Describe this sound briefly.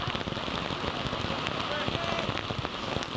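Steady rain falling on an umbrella held just over the microphone: an even hiss thick with the small ticks of individual drops. Faint shouts are heard now and then.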